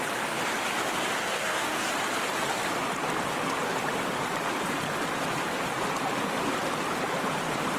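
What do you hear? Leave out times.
Steady rushing of a rocky mountain stream.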